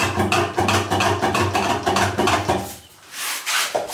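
Rhythmic scraping or rubbing strokes, about four a second, that stop about three seconds in, followed by a short rustle.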